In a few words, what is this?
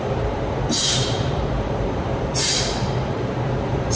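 breathing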